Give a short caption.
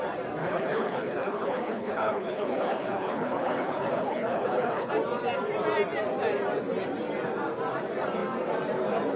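Many people talking at once in a room: indistinct, overlapping party chatter with no single voice standing out.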